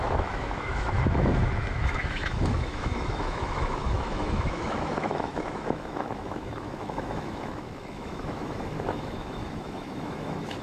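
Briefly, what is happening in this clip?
Fat bike's wide tyres rolling and crunching over packed snow.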